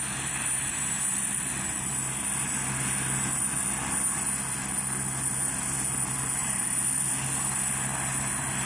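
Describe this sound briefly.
Agusta A109K2 helicopter's twin turboshaft engines spooling up on the ground before takeoff.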